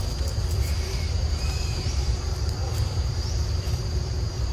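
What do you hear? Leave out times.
Forest ambience: a steady high-pitched insect drone.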